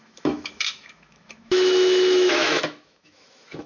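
Cordless drill driving a screw into a wooden beam in one short run of under a second, starting about two seconds in, after a few light knocks of handling.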